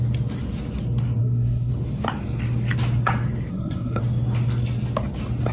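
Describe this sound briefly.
Cookies being set one by one onto soft custard in a baking dish, with a few faint light clicks.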